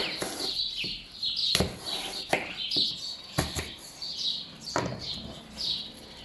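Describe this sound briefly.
Songbirds chirping steadily in short, falling calls.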